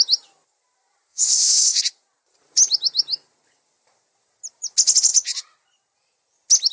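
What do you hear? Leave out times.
Cinereous tit (gelatik batu) singing energetically.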